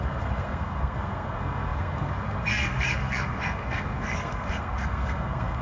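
White domestic duck quacking a quick run of about eight quacks, each fainter than the last, over a steady low background rumble.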